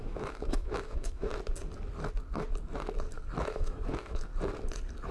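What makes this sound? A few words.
ice chewing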